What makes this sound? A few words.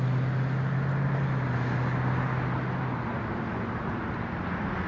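locomotive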